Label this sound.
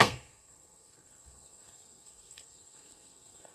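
striking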